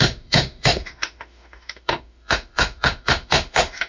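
Ball-peen hammer striking a half-inch aluminum pipe used as a driver, seating a new crankshaft seal in a Homelite XL-76 chainsaw's crankcase. About a dozen sharp taps, roughly three a second, in two runs with a lull in the middle.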